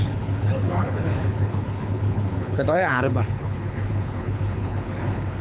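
Bus diesel engine running at low speed, heard from inside the cabin as a steady low hum while the bus moves slowly. Brief voices over it, and a loud, wavering drawn-out call from a person about two and a half seconds in.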